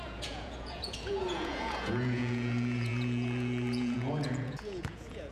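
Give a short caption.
Live gym sound of a basketball game: a ball being dribbled on the hardwood, shoes squeaking on the court, and voices of players and spectators.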